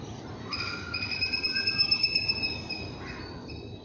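A bird calling: one long, steady, high whistled note lasting about two seconds, with a fast flutter in its loudness, over steady low outdoor background noise.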